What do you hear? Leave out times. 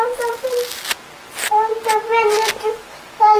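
A high voice singing a few long held notes.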